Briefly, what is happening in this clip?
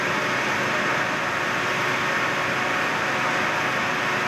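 Steady mechanical drone with an even hiss over it: a fire truck's engine running on the fireground. It holds the same level throughout, with faint steady hums underneath.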